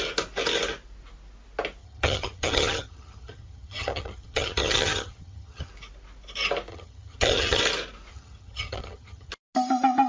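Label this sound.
metal bowl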